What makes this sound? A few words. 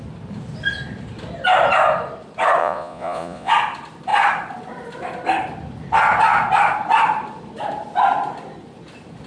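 dog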